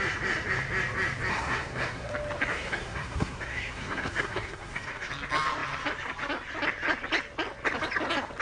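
Ducks quacking in a quick run of many short calls, which grow denser in the second half.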